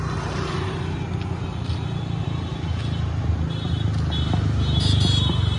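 Road traffic: the engine and tyre noise of cars on a city road, growing louder as a car comes close near the end. A high, pulsing tone runs through the second half.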